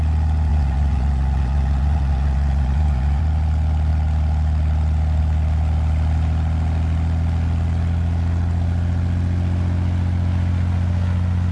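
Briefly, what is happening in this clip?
Continental O-470-J flat-six aircraft engine of a Cessna 180, run uncowled at low power on its first run with a new Power Flow exhaust, turning the propeller.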